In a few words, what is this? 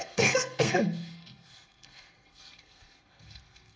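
cough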